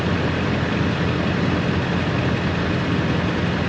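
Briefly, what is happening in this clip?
Toyota Tundra pickup's engine idling steadily, with a constant hum and even rushing noise.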